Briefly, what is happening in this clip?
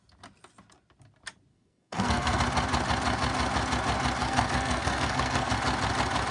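Small John Lewis sewing machine running in straight stitch on a long stitch length, sewing through a paper journal card with a fast, even needle rhythm.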